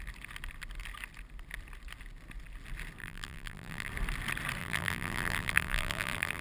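Snow hissing and scraping under a rider sliding downhill, louder from about four seconds in, with scattered knocks from the helmet-mounted camera.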